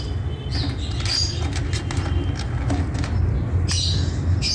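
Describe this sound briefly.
Rose-ringed parakeets, an adult and its chicks, at a wire cage.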